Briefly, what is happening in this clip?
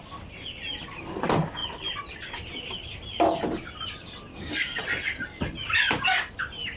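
A flock of tiger chickens clucking and chirping faintly and continuously.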